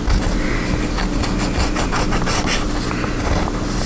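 Sailor 1911S fountain pen nib scratching across paper in a run of quick, irregular short strokes, a nib that is writing kind of dry.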